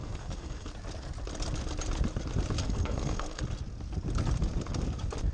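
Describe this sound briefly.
Mountain bike riding fast over rough ground with a dense rumble and many small knocks and rattles, first on a gravel path and later on brick paving.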